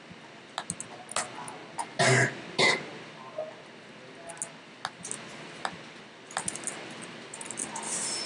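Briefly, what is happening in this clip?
Computer keyboard keys clicking in scattered single presses and short runs.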